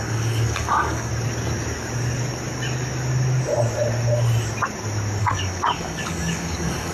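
Two dogs play-wrestling: a low rumbling play-growl that comes and goes, with a few sharp clacks of jaws snapping shut, the loudest two a little after five seconds in, about half a second apart.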